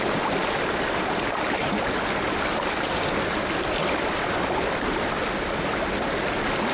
Tours, France - Loire river
Recording of the Loire river, flowing in the center of Tours. There's waves because of a small dam in the river. Elsewhere, the river is a lake without any noise.
August 2017